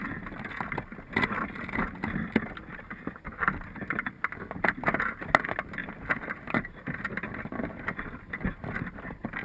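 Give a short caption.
Underwater ambient noise heard through a submerged camera: a steady crackling hiss full of small clicks and ticks.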